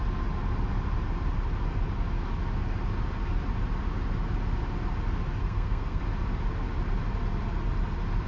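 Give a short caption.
Diesel engine of a Grove mobile crane running steadily under load while it holds a suspended chiller of about 125,000 lb.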